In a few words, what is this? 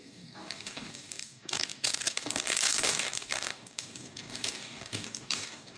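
wrapping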